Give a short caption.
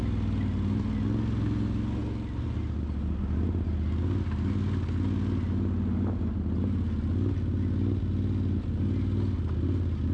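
Can-Am Outlander 850 XT ATV's V-twin engine running under way.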